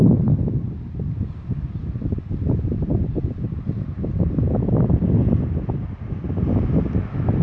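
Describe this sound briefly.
Wind buffeting the phone's microphone in loud, uneven gusts of rumble.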